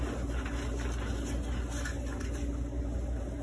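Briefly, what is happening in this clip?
Hands crumbling and squeezing soft reformed gym chalk in a bowl of loose chalk powder: quiet powdery rustling with a few faint soft crunches, over a steady low hum.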